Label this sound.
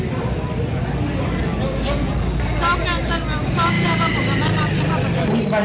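voices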